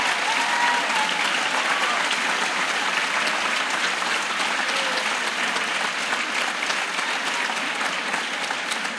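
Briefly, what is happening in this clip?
A large audience applauding in a standing ovation.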